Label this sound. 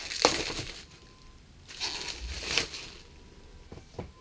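packaging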